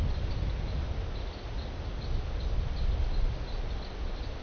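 Outdoor ambience: wind buffeting the microphone with an uneven low rumble, and faint, short, high chirps repeating every half second or so.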